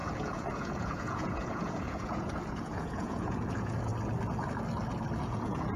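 Water lapping and splashing against the hulls of moored boats, a steady wash of sound.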